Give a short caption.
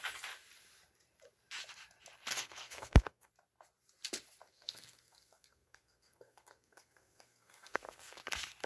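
Hay and wood-shaving bedding rustling and crackling in irregular bursts as baby rabbits squirm under their mother to feed.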